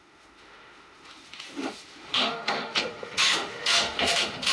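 Ratchet wrench clicking in short rasping strokes, roughly two a second after a quiet start, loosening a 17 mm brake caliper bolt.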